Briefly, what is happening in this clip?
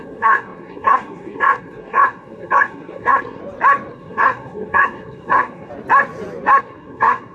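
Belgian Malinois barking steadily at the helper hidden in the blind, in the hold-and-bark of IPO protection work.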